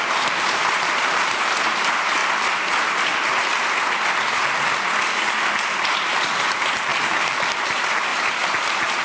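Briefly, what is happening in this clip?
Audience applauding.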